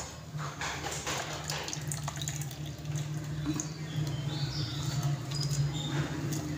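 Wet squelching and splashing as a bare hand scoops freshly churned butter out of buttermilk in a blender jar and squeezes it into a bowl, with irregular small wet clicks. A steady low hum runs underneath.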